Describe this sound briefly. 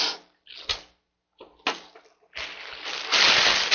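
Handling noises from a cardboard box and chair parts.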